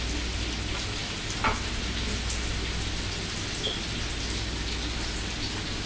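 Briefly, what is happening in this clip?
Seasoned chicken leg quarters sizzling as they are laid into a frying pan of hot butter and olive oil with chopped onion and garlic: a steady fine crackle.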